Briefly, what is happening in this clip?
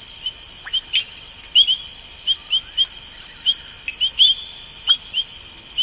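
Night chorus of insects and frogs: a steady high trill of crickets with many short chirps and sharp descending peeps scattered through it.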